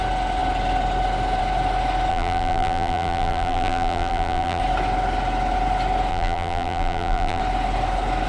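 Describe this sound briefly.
Truck-mounted Putzmeister concrete boom pump running steadily, its diesel engine's rumble carrying a constant high whine.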